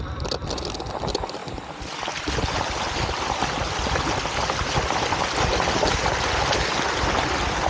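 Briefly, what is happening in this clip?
Fat-tyre e-bike ridden over rough, bumpy ground, its frame and gear rattling and clicking over a low rumble.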